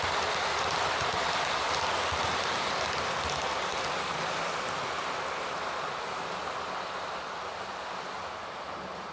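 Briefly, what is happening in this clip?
A train rolling past.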